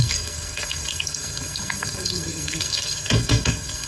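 Hot chicken oil (chicken fat, garlic and annatto seeds in oil) sizzling in a pan while a metal spoon stirs it. A little past three seconds in come a few sharp clinks of metal utensils against the pan.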